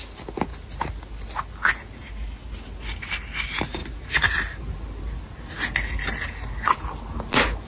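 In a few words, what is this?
plastic capsule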